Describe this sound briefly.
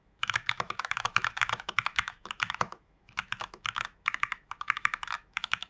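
Typing on a TU40 plastic 40% mechanical keyboard with Gateron Ink Box Black linear switches, XMI Cyrillic R keycaps, case foam, PCB foam and tape mod.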